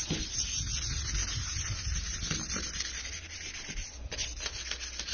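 Sandpaper scuffing across a painted, riveted panel: a steady scratchy hiss made of rapid strokes. The old paint is being sanded down to a dull, chalky surface as prep for repainting.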